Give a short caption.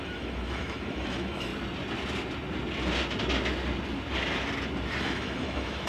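Loaded freight flat wagons rolling past on the track, a steady running rumble with swelling rattles and wheel noise.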